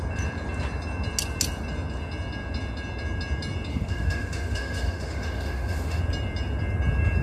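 Distant freight train led by a GE ES44AC diesel locomotive approaching: a low rumble that grows louder over the last couple of seconds.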